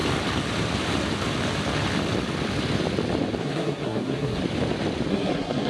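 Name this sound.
airplane engine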